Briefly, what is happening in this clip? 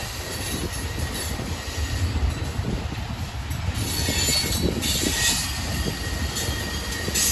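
Freight train tank cars and covered hoppers rolling past, with a steady low rumble of wheels on rail and a thin, high wheel squeal.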